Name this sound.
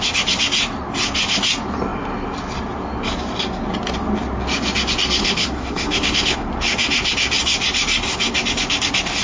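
sandpaper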